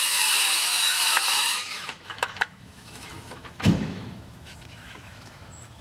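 Cordless circular saw cutting through wood with a high-pitched cutting noise, ending about one and a half seconds in. Then a couple of light clicks and a single thump.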